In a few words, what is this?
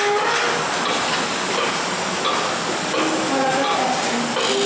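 footsteps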